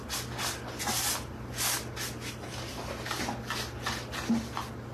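Paintbrush brushing milk paint onto a lantern: faint, repeated swishes of the bristles, with a light knock near the end.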